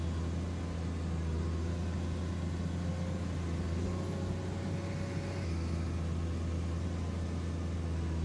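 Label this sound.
excavator engine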